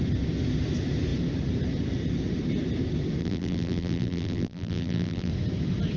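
Steady noise of engines and rushing air inside a jet airliner's cabin in flight, broken by a brief dropout a little under four and a half seconds in.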